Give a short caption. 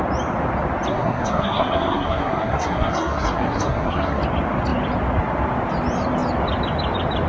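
Steady hum of distant road traffic and wind, with small birds calling throughout in short high chirps and a few brief trills.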